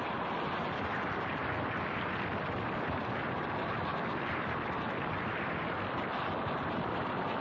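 Electric skateboard rolling steadily over asphalt on airless 3D-printed TPU wheels, a constant road rumble mixed with wind rushing over the microphone.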